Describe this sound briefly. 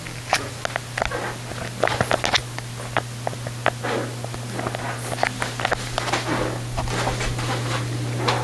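Hampton Bay Glendale ceiling fan switched on by its pull-chain switch.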